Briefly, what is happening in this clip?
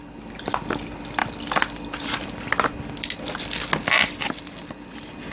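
Blue lemonade poured from a pouch over ice into a plastic cup, with the liquid running and dripping.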